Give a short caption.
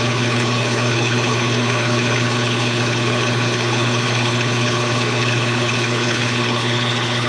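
Metal lathe running with the chuck spinning.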